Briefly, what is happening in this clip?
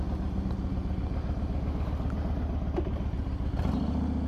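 Yamaha Raider cruiser's 1900 cc V-twin engine running under way, its pitch rising and falling several times as it accelerates and shifts.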